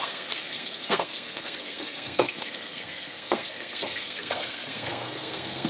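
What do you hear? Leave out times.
Beef sirloin frying in margarine in a pan, a steady sizzle with a few sharp clicks.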